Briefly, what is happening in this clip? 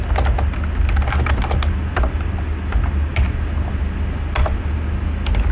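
Typing on a computer keyboard: irregular keystrokes.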